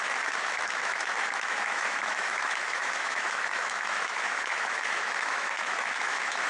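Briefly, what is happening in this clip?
A large crowd applauding steadily, a long ovation of dense clapping that does not let up.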